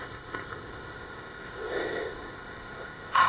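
Beer being poured from a bottle into a pint glass: a faint trickle and fizz. Near the end there is one sharp click.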